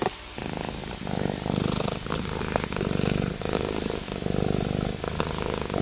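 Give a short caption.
A domestic cat purring close up while being scratched under the chin.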